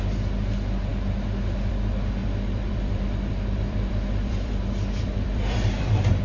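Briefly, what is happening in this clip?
Metal hand tools clinking and knocking against the steel pump housing of a salon chair's hydraulic lift as it is taken apart.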